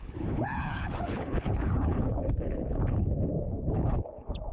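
Loud rushing and splashing water close around the camera during a fast water slide ride on an inner tube, with a brief excited yell near the start; the water noise stops sharply about four seconds in.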